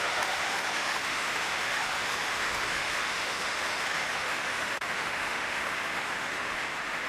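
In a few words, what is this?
applause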